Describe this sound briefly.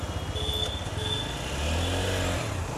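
TVS Apache RTR 160's single-cylinder engine running while riding through traffic, its pitch rising and dropping with throttle and gear changes.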